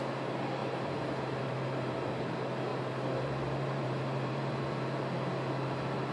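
Steady mechanical hum with an even hiss underneath, unchanging throughout.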